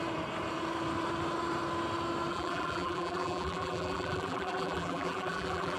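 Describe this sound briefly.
Sur-Ron X electric dirt bike riding at speed: a steady electric-motor whine that drifts gently up and down in pitch with the throttle, over a constant rush of wind and tyre noise.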